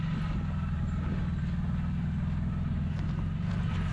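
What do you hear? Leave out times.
CF Moto side-by-side buggy being driven: its engine runs steadily under the body's rattles, with scattered knocks.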